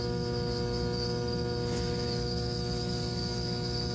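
Many crickets chirping in a steady, high-pitched continuous trill, with a low electrical hum underneath.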